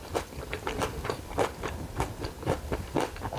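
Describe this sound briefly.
Close-miked chewing and crunching of a mouthful of bibimbap with raw radish salad and seasoned bean sprouts: many small, irregular crisp crunches and wet mouth sounds. A wooden spoon scrapes and taps in the glass bowl now and then.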